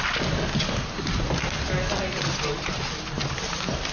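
Footsteps of hard-soled shoes on a wooden floor, a series of separate clicking steps, over faint murmured voices.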